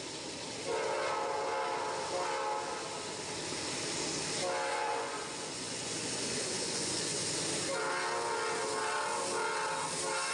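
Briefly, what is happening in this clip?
Norfolk Southern freight train's locomotive horn sounding four blasts.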